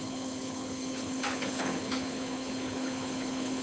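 A blower running steadily with a constant hum, and three short taps of a hammer on the anvil about a second and a half to two seconds in.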